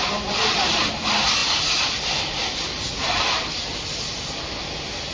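High-pressure washer jet spraying water onto a motorcycle. The hiss comes in strong surges for the first three and a half seconds, then runs steadier and quieter.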